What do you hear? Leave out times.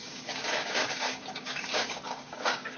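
Refrigerator door opened and things inside handled: rustling and light clattering in a long spell, a short lull.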